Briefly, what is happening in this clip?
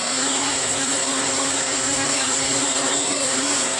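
The eight electric motors and propellers of a large OFM GQuad-8 octacopter hovering, a steady many-toned buzz.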